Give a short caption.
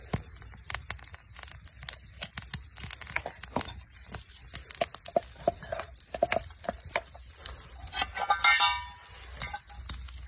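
Wood fire crackling in a small titanium box stove.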